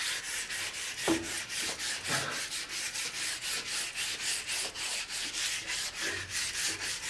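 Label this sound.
sanding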